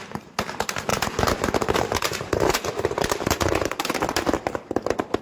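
A string of Diwali firecrackers going off: a rapid, irregular run of sharp cracks, many each second, that stops abruptly at the end.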